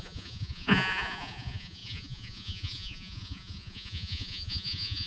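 Outdoor evening ambience with a steady low background noise. About a second in there is a sudden loud sound that falls in pitch and fades over about a second, and near the end a quick run of high chirps.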